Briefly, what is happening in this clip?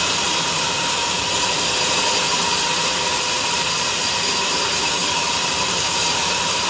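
Sawmill saw running steadily through a teak log.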